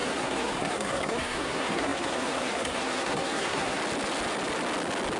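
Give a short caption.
Atlas Oryx (Puma-derived) military transport helicopter in flight, heard from its open side door.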